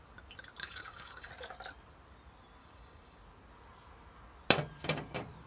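Wine pouring from a glass bottle into a crystal wine glass with a light trickle. About four and a half seconds in, the glass bottle is set down on a glass tabletop with a sharp, ringing clink, followed by a few lighter knocks.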